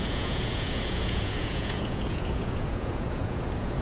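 A vape's rebuildable atomizer coil (twisted 26-gauge wire, about 0.12 ohm, fired at 42 watts) crackling and sizzling as the e-liquid vaporizes during a long draw. It is a steady high-pitched hiss that stops about two seconds in, leaving softer airy noise.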